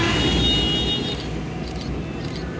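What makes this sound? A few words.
tractor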